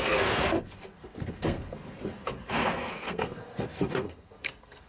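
A wooden shed door scraping as it is moved, then several separate knocks and rattles as it is shut and fastened.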